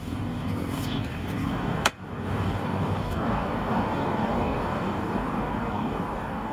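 Plastic retaining clips snapping into the underside of a BMW X5 E53's rear bumper: a sharp click at the start and another about two seconds later, over a steady low background rumble.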